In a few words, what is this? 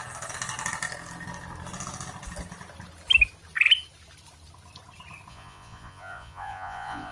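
bulbul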